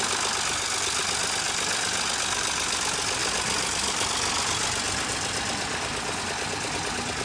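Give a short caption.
Ford 3000 tractor's three-cylinder engine running steadily while it works with a mounted plough.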